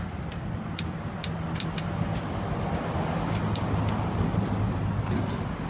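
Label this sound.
typewriter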